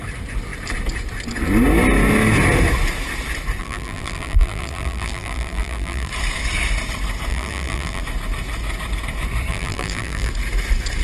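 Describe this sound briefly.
A skiff's motor running, its pitch rising and falling several times as it speeds up and slows.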